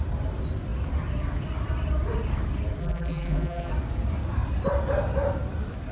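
Chick (young domestic chicken) peeping: short high chirps repeated about once every second or so, over a low background rumble. A brief lower-pitched sound comes about four and a half seconds in.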